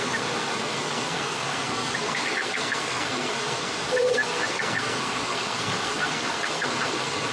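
Steady hiss of a small creek, with faint clusters of short high chirps every couple of seconds and one brief low note about three and a half seconds in.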